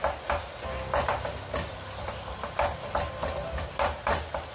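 Wooden spatula stirring and breaking up pieces of fish in a nonstick frying pan, with irregular knocks and scrapes against the pan a few times a second. The fish, tomatoes and peppers sizzle underneath.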